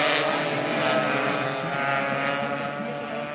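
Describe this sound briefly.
A pack of Suzuki AX100 single-cylinder two-stroke racing motorcycles running flat out past the track side, several engine notes overlapping and shifting in pitch.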